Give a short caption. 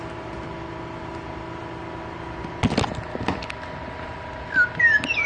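Recorded bird songs and calls from the built-in sound boxes of Wild Republic Audubon plush birds, pressed one after another.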